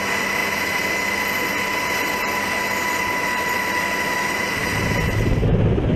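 Helicopter heard from inside the cabin: a steady turbine and gearbox whine with two held tones over rushing noise. About five seconds in, the sound changes to the rhythmic rotor beat of a Black Hawk-type helicopter hovering low over water.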